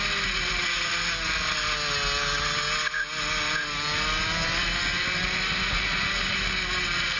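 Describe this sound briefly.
Kart's two-stroke engine heard onboard, running hard at high revs with its pitch wavering up and down through the corners.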